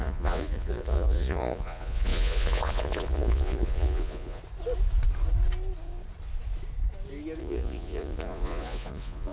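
Indistinct voices of people talking, over a steady low rumble. A brief hiss comes about two seconds in.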